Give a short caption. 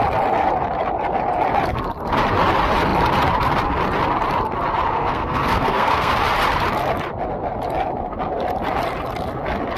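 Hurricane Ian's wind and driving rain buffeting the microphone in a steady roar of gusts.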